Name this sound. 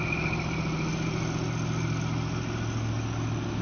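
truck engine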